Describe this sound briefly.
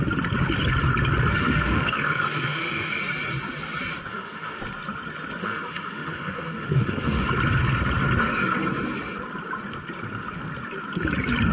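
Scuba diver breathing through a regulator underwater.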